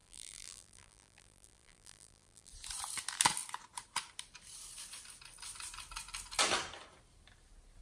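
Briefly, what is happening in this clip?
Small plastic pots and a bottle of glitter being handled, opened and shaken over slime: irregular clicks, taps and short rustling pours.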